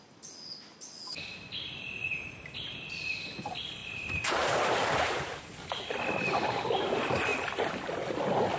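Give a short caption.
Small boat on the water.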